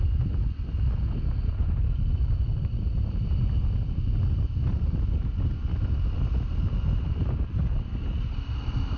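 Steady low wind rumble buffeting the action camera's microphone while riding a Sinnis Terrain 125 motorcycle, with the bike running underneath.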